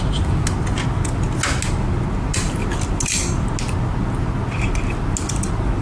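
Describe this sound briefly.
Small plastic ink dampers being handled and bound with a rubber band: a few scattered sharp clicks and taps of plastic against plastic, with light rustling in between.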